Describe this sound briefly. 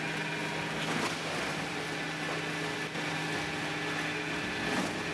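EPS foam hot-melt recycling machine running: a steady electric motor hum with a high whine over the rumble of its twin-shaft crusher, with a few brief knocks.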